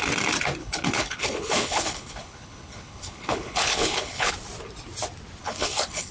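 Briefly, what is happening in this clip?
Paper pages of a handmade junk journal rustling and brushing as they are turned and handled, in a string of short, soft rustles with brief pauses between.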